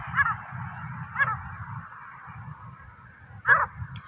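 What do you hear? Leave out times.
Wild partridge (teetar) calling.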